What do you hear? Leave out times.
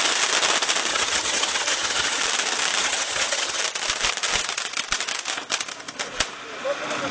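Cone-shaped ground fountain fireworks hissing steadily as they spray sparks.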